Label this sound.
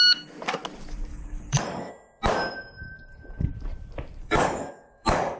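pistol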